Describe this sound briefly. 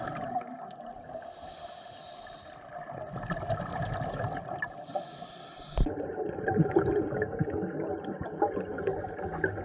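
Scuba regulator breathing underwater.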